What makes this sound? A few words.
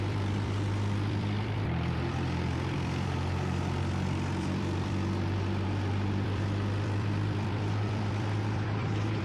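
tractor engine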